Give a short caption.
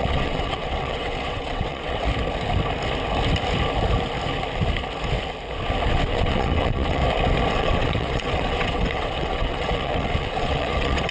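Steady rumble and wind buffeting on the microphone of a camera mounted on a wide-tyred mountain bike rolling fast over a dirt trail.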